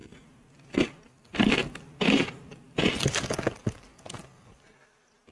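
Someone chewing a crunchy pizza-flavoured Shapes savoury cracker, about five separate crunches over a few seconds.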